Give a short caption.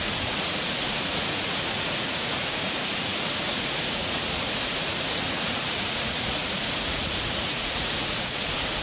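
Rushing river water: a steady, loud roar of whitewater rapids and water pouring over a low dam.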